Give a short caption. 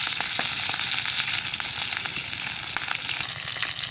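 Chicken feet sizzling in an oily pan over a wood fire, a steady hiss with scattered sharp pops.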